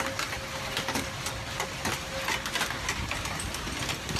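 Hailstorm: hailstones hitting the ground and hard surfaces in many irregular sharp clicks and knocks over a steady hiss of rain.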